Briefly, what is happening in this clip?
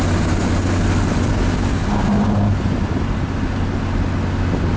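A 6.7L Cummins turbo-diesel running with a dumped stock downpipe and no DPF, heard from inside the cab as it pulls a heavy trailer away from a stop.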